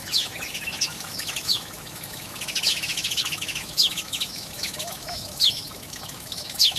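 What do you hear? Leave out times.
Flock of house sparrows chirping, many short high chirps coming in busy clusters.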